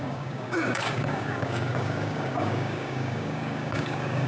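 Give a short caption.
A football being kicked: several sharp thumps.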